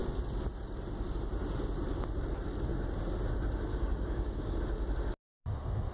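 Steady rumble of an Amtrak passenger train at speed, heard from inside the car: wheels on rails and the car's running noise. The sound drops out completely for a moment about five seconds in.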